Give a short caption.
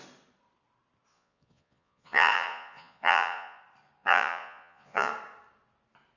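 Small French bulldog barking.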